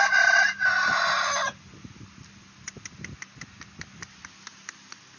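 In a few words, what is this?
rooster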